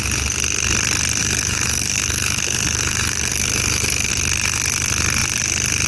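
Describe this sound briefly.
Kontax Manson-type hot air engine, its piston coated in tungsten disulphide, running fast and very nearly silent: only a faint, steady low chuffing.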